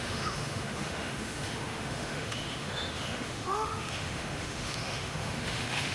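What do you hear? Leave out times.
Outdoor ambience.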